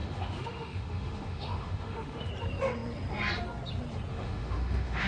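Chickens clucking, with a few short calls, the clearest about halfway through and just before the end.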